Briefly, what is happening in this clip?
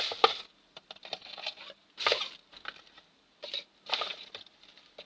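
Hands handling a 3D printing pen and its cable against a surface: irregular rustling, with scattered sharp clicks and taps.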